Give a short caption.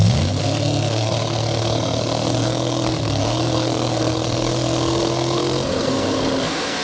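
Funny car drag racing engines idling loudly and steadily at the starting line.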